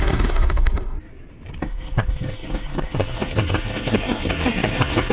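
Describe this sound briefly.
A car tyre rolling over a row of juice-box cartons, bursting them one after another in a rapid, dense run of pops and crackles.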